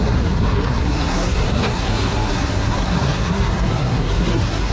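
Steady low rumble, with the faint whine of a LEGO Technic Batcycle's electric drive motor rising in pitch about a second in as the model speeds up.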